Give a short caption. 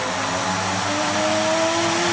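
Silvercrest 2000-watt high-power blender running loud on its juice programme, blending a smoothie of frozen fruit. Its motor whine rises steadily in pitch as it speeds up.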